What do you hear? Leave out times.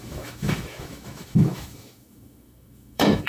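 Short knocks and clicks of play on a pool table: balls striking and rolling.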